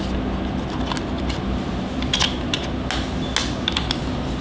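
Sharp plastic clicks and taps from handling a small LED video light's battery compartment and AA batteries: a scattered handful in the second half, the loudest about three and a half seconds in, over a steady low hum.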